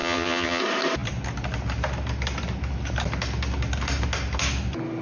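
Typing on a computer keyboard: a quick, irregular run of key clicks over a low hum, starting about a second in and stopping shortly before the end.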